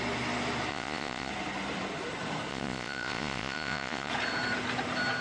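Heavy vehicle's engine running loudly, with its reversing alarm sounding four short high beeps from about halfway through, as machinery works on clearing flood mud.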